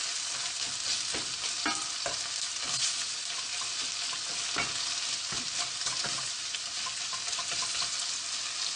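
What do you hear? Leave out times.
Chopped onions and peppers with tomato and pepper paste sizzling in a stainless steel pot while a wooden spoon stirs them, with scattered scrapes and knocks of the spoon against the pot. The pastes are being fried until they smell fragrant.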